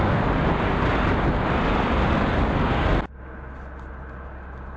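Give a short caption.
Car driving on a wet highway: a steady hum of engine and tyres on wet asphalt.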